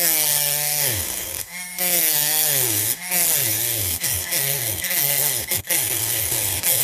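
Electric nail file's small motor with its grinding stone pressed against the plastic package of a chip: a rasping grind over a motor whine whose pitch sags repeatedly and recovers as the light tool slows under pressure. It nearly stalls about a second in and again around three seconds.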